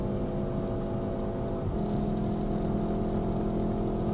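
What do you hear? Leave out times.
Car engine and tyre/road noise heard from inside the cabin at highway speed.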